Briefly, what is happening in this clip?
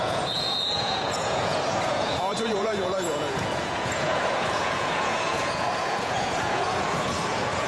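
Indoor volleyball rally in a large gym: sneakers squeaking in short high chirps on the hardwood court and the ball being struck and hitting the floor, over a steady babble of spectators' and players' voices.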